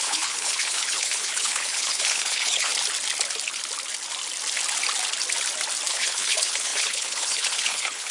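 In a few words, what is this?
running water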